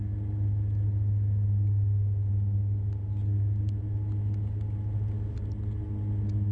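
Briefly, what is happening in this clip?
MV Loch Alainn's diesel engines running steadily, a loud low drone heard from the ferry's deck.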